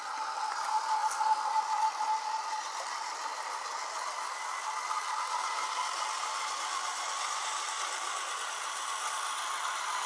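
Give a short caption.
O gauge model trains running on garden railway track: a steady metallic rattle of wheels over the rails.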